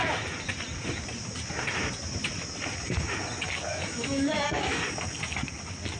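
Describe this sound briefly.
Footsteps crunching on a gritty dirt path.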